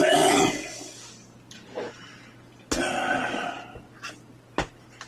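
A person's heavy breaths or sighs, twice, with a few sharp clicks of handling in between.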